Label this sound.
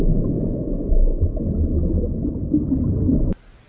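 underwater noise, swallow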